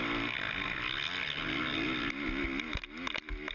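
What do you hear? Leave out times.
Motocross dirt bike engine heard close up from the rider's helmet, revving up and falling away again and again as the bike accelerates, shifts and backs off over the track, under a steady rushing noise.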